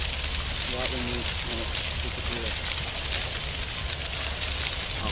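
Wind rumbling steadily on a phone microphone outdoors, with a short spoken sound from a man about a second in and speech starting again near the end.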